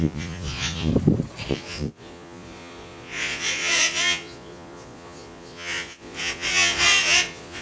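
Flock of red-headed conures (wild parakeets) giving harsh, grating squawks in two bouts, about three seconds in and again about six seconds in. The first two seconds hold low muffled rumbling and thumps instead.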